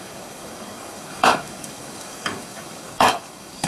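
Axe blows striking wood on a chopping block: two sharp chops nearly two seconds apart, with a lighter knock between them and another chop at the very end.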